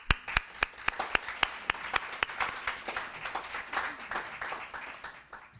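Audience applauding. A few loud, evenly spaced claps stand out at first, about four a second, over many hands clapping, and the applause dies away near the end.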